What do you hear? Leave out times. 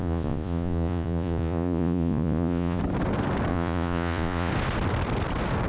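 Motorboat-type engine running at speed, its pitch shifting up and down several times, under heavy wind buffeting on the microphone and the rush of water.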